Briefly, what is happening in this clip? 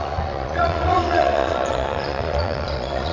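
Basketball being dribbled on a hardwood gym floor during a game.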